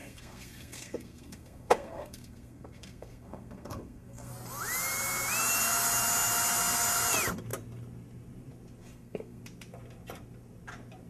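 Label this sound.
drill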